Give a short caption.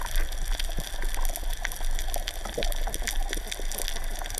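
Underwater ambience on a coral reef heard through a camera housing: a steady scatter of sharp crackling clicks over a low rumble of water moving past the camera.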